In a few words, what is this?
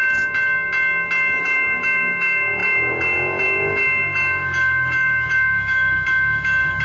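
crossing bell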